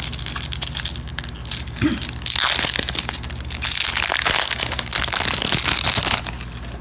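Foil-lined plastic wrapper of a Garbage Pail Kids trading-card pack being torn open and crinkled as the cards are pulled out. It is loudest in the middle and stops a couple of seconds before the end.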